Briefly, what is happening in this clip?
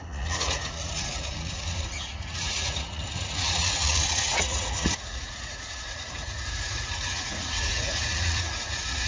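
1/16-scale WPL B-1 RC rock crawler truck driving and crawling over brick paving, its small electric motor and gearbox whining while the tyres scrape and scrabble on the bricks. The sound rises and falls as it drives, with scattered clicks and knocks.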